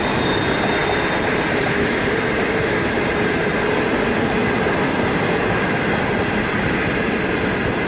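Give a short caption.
Passenger train passing close at steady speed: an HXD2B electric locomotive.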